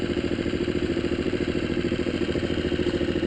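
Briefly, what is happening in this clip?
Small outboard motor pushing an inflatable dinghy, running steadily at cruising speed.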